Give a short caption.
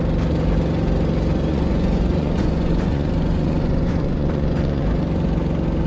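A boat's motor running steadily at one constant speed, a continuous drone that never changes pitch.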